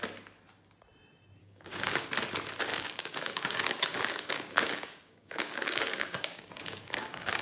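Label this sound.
snack packet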